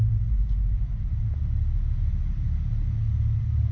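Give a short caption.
A steady low rumble with an uneven, flickering texture.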